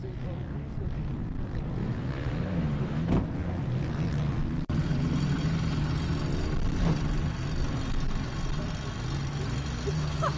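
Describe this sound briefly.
A farm tractor's diesel engine running steadily.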